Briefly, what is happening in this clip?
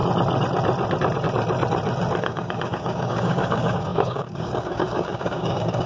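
Scroll saw running with a number 7 blade, cutting steadily through a thick block of dense poplar, a very difficult cut for that blade.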